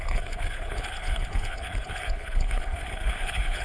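Wind buffeting the microphone of an on-board camera as a downhill mountain bike speeds down a paved street, with tyre rolling noise underneath; a steady rushing rumble that rises and falls.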